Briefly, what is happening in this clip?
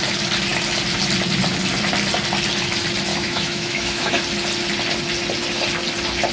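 Fish deep-frying in hot oil in a pan: a steady sizzle full of small crackles and pops, with a faint steady hum underneath.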